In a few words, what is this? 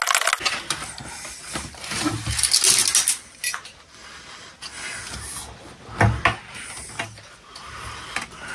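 metal parts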